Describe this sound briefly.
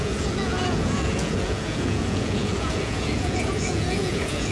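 Steady rumble of a passenger train carriage in motion.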